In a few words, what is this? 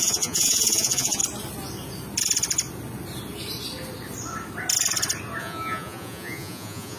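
songbird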